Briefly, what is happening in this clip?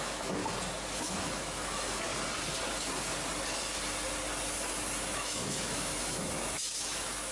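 Stamping line of mechanical punch presses worked by robot arms: a steady machine din with several press-stroke thuds and short hissing bursts of compressed air.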